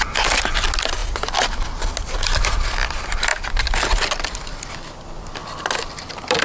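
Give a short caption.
Stiff plastic blister pack of a fishing jig being pried open and handled, crackling with irregular sharp clicks and snaps.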